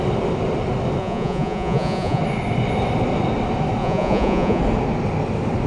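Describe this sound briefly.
Cabin sound of a Bombardier Movia C951 metro train running between stations: a steady rumble of wheels and running gear, with a thin whine that slowly shifts in pitch.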